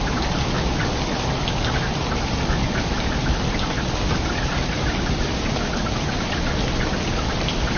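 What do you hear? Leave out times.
Steady rain falling onto water: an even hiss dotted with many separate drops splashing.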